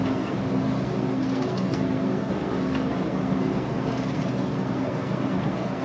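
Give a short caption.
A steady low hum from an idling diesel engine, with a few faint, short high ticks now and then.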